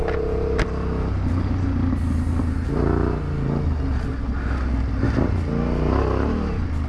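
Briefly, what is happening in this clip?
Yamaha Ténéré 700's parallel-twin engine running while riding a rough dirt track, its pitch rising and falling repeatedly as the throttle opens and closes, with a few sharp knocks from the bike over the rough ground.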